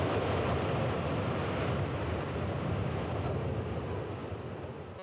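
A loud, steady rumble and hiss of outdoor noise that fades a little and cuts off abruptly near the end.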